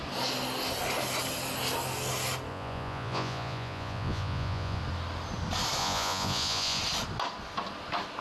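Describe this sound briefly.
Aerosol spray can spraying in several bursts of hiss.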